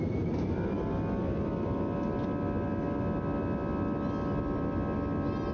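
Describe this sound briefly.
Airbus A320 jet engines spooling up for takeoff, heard from the cabin.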